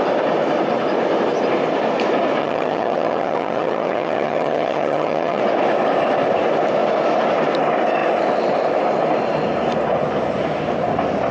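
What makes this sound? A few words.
steam train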